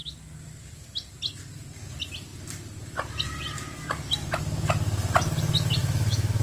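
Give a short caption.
An ayam kampung hen and her chicks pecking rice off concrete: a long run of quick, sharp beak taps, with the chickens' soft clucks and peeps.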